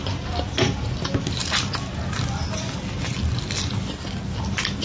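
A person chewing a mouthful of instant fried noodles behind a hand held over the mouth: faint wet mouth clicks and smacks, with one sharp click about a second in.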